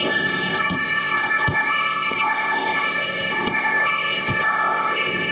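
French two-tone emergency vehicle siren, the 'pin-pon' alternating between a high and a low pitch about every half second. A few sharp knocks sound over it.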